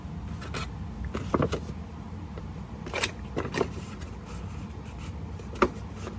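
Sheet of patterned paper handled and turned over, making a few light rustles and taps, then one sharp snip from small craft scissors about five and a half seconds in.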